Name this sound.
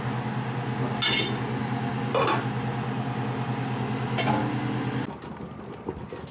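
dishes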